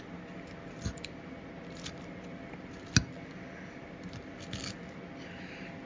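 Metal fork clinking and scraping against a plate as it spears salad, with soft squishing of the leaves. One sharp clink about three seconds in is the loudest, with fainter taps around it, over a steady low hum.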